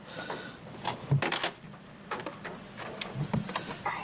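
Clicks and clatter from a multi-line desk telephone as its line button is pressed and the handset is handled: a quick cluster of sharp clicks about a second in, then a few lighter ones near the end.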